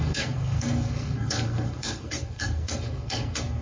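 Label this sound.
spatula stirring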